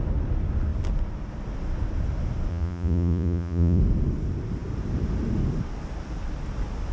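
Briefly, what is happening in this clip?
Wind buffeting the camera microphone: an uneven, rumbling rush of air.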